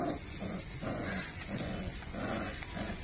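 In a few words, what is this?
dog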